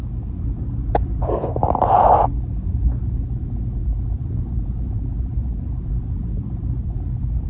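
A steady low rumble, with a sharp click a little under a second in followed by a short rustle lasting about a second.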